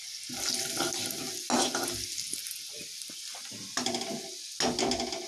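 Ground spices sizzling in hot oil in a metal kadhai as ground coriander goes in. A metal ladle stirs and scrapes against the pan, with a few sharp metallic clinks.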